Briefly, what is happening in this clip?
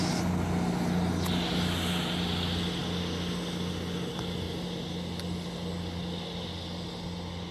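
Class 158 diesel multiple unit pulling away from the platform: its diesel engines run with a steady, pulsing drone under the hiss of wheels on rail, and the sound fades as the train recedes.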